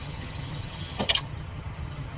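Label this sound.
car engine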